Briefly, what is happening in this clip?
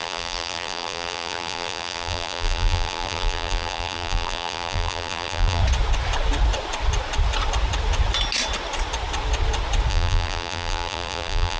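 Wind buffeting the microphone in uneven gusts of low rumble over a faint steady hiss.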